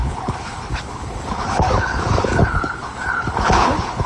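Scattered soft knocks and taps as a border collie puppy is handled and moves about on a quilt; the loudest is a sharp click about two seconds in. A faint, thin, wavering high whimper comes from the puppy in the second half.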